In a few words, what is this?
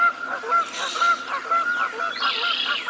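goose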